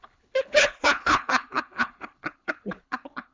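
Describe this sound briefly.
Men laughing loudly in repeated choppy bursts.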